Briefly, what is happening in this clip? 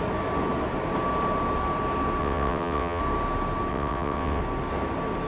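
Pullman Standard R46 subway cars moving slowly through an underground station, wheels and running gear running steadily on the rails, with a steady high-pitched tone throughout and a few faint clicks.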